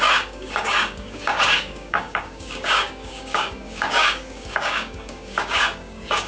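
A kitchen knife dicing a tomato on a wooden cutting board. The blade knocks on the board in steady, unhurried strokes, about three every two seconds, with soft slicing between them.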